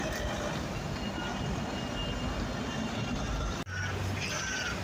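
Urban street traffic: cars and engines passing on the road, a steady rumble, broken by a brief dropout about three and a half seconds in.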